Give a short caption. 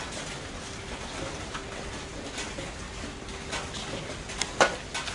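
Newborn puppies suckling at their mother's teats: a run of small wet clicks and smacks.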